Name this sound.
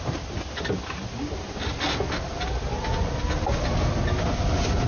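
electric shuttle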